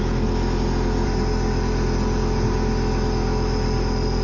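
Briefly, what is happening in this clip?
Portable electric air compressor running with a steady, unchanging hum.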